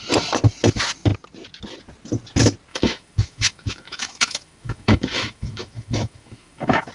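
Small parts being handled on a workbench: irregular clicks and knocks as wires, a glue tube and a circuit board are picked up and set down on the tabletop, with short bits of rustling.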